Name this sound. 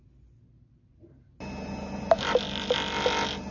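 wood lathe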